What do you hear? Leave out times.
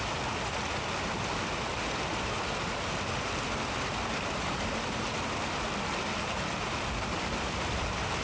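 Shallow stream water rushing and splashing over rocks in a small rapid, a steady unbroken flow sound.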